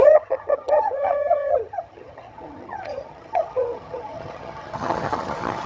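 A high-pitched voice calling out in a few long, held shouts during the first two seconds, with shorter calls a little later. From about five seconds in, a steady rushing noise takes over.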